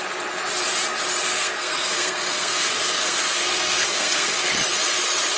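Laser marking machine engraving a logo into a rifle scope's metal tube: a steady hiss with faint steady tones under it.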